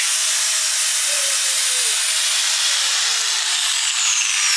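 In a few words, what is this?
angle grinder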